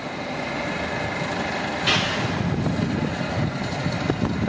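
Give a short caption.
Electric multiple unit, a Stadler FLIRT, running past on a far track: a steady rumble of wheels on rails with a faint whine from its traction equipment.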